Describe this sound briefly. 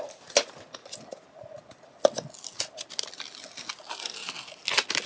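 Small hard objects clinking and knocking as they are put down and moved about on a stone desktop, with a tissue rustling as it wipes.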